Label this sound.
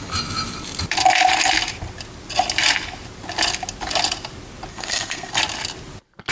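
food processor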